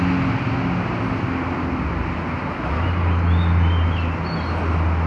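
Steady outdoor background noise with the low hum of an engine running, which grows stronger about two and a half seconds in, and a few faint high chirps near the middle.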